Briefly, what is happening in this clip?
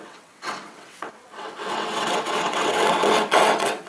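Small spokeshave shaving the curved edge of a clamped wooden blank.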